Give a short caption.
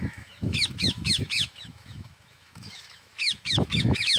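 Goats bleating in a grazing herd.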